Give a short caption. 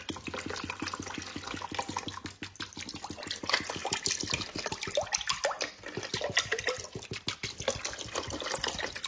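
Liquid poured from a large plastic bottle into a plastic tub, splashing over a rusty metal tin can and its glass inserts.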